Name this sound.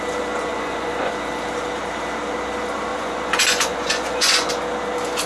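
boat deck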